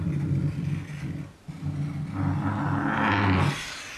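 Chalk dragged across a blackboard, skipping as it goes and leaving a dotted line, giving a rough, rattling buzz. It stops briefly about one and a half seconds in, then grows louder and brighter to its loudest point shortly before the end.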